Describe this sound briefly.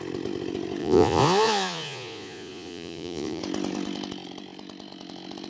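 Husqvarna 560 XP two-stroke chainsaw running steadily at idle.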